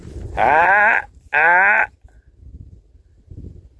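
A man shouts a harsh "Ah!" twice in quick succession, loud and rising in pitch. It is a dog trainer's aversive sound, a vocal correction meant to make a bird dog stop what it is doing and reset.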